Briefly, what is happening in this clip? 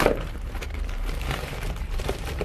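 Plastic courier mailer bag crinkling and tearing irregularly as it is ripped open by hand.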